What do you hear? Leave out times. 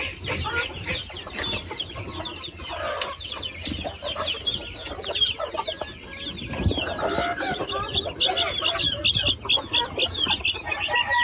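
A flock of Coturnix quail chirping and calling in their pen: a steady run of small, rapid chirps.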